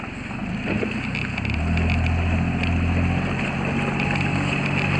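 A motorboat engine running with a steady low hum that comes up about two seconds in and eases off near the end, over wind on the microphone.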